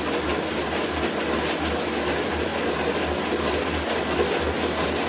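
Bicycle on an indoor trainer whirring steadily as it is pedalled hard through an interval, with a low pulsing hum underneath.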